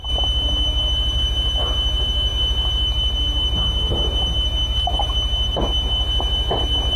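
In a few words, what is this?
whine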